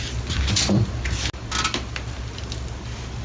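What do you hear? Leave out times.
Laundry being hung on a metal drying rack: scattered clacks and knocks of hangers against the rack frame, with fabric rustling, over a steady low hum.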